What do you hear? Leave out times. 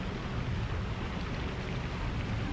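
Water showering down from a bridge onto a lazy river's surface: a steady patter and splash of falling drops, heard right at the waterline.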